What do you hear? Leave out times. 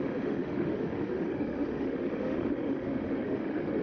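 Freight cars of a mixed manifest train (covered hoppers, boxcars, tank cars, a gondola) rolling past close by at steady speed: a loud, steady rumble of steel wheels on rail that does not let up.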